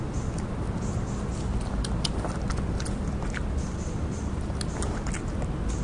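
A wild canid chewing and licking food off a concrete path, close to the microphone. The chewing is a run of short, irregular crunching clicks and smacks.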